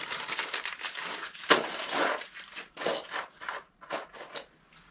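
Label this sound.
plastic packaging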